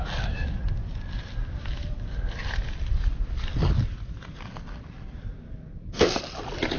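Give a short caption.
Wind on the microphone and steps crunching on dry ground as an archer stalks with a nocked bowfishing arrow.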